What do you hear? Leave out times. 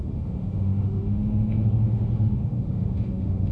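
Engine and road rumble heard inside a slowly moving vehicle.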